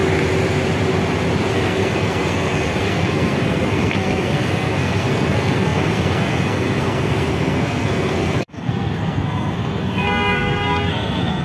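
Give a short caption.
Steady urban traffic noise with a faint steady hum.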